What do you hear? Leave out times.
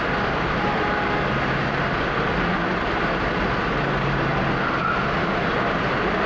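Steady idling traffic noise from vehicles stopped at a red light, with a low engine hum that comes and goes, likely from the garbage truck idling close alongside.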